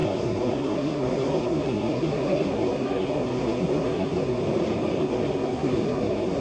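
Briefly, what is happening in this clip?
Gas burner firing a bucket furnace that is melting scrap aluminum, running with a steady, even, low noise that does not change.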